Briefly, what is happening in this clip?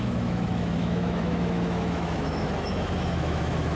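Heavy road traffic with buses passing close by: diesel engines running and tyre noise swelling and fading as each goes past.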